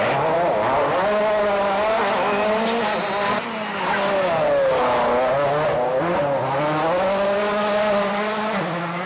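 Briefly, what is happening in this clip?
Rally car engines revving hard at full throttle.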